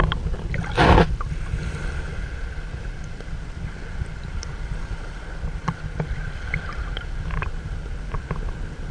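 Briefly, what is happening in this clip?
Underwater sound heard through a GoPro Hero3's waterproof housing resting on a sandy bottom in shallow water: a muffled low rumble with a faint steady hum and scattered small clicks.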